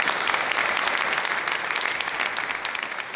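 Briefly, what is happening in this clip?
Congregation applauding: many hands clapping together.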